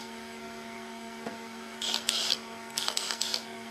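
A screwdriver working at a screw on a spot welder's case, giving two short bursts of scratchy clicking about two and three seconds in, over a steady low hum.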